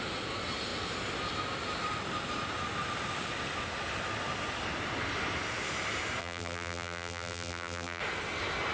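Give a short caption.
Embraer 190's twin turbofan engines at takeoff thrust during the takeoff roll: a loud, steady jet engine noise with a faint high whine over it.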